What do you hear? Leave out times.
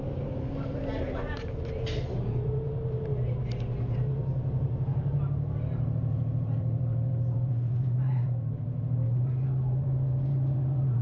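The rumbly drone of the Cummins ISL straight-six diesel in a 2008 New Flyer D35LF bus, heard inside the cabin while the bus pulls along under power.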